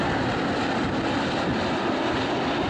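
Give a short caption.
Boeing 767-300's twin jet engines at approach power as it passes close by on final approach with gear down, a loud steady rushing noise with a high whine above it that shifts slightly in pitch during the pass. The noise swells in the first moment.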